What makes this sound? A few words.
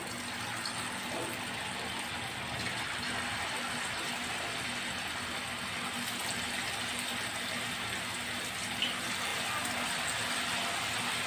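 deep frying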